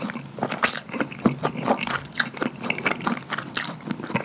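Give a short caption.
Close-miked wet chewing and lip smacking on mouthfuls of cheesy lasagna: a dense run of sticky, wet clicks, with a wooden spoon scooping from the pan.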